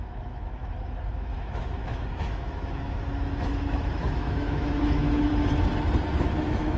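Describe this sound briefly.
2TE25KM twin-section diesel locomotive passing.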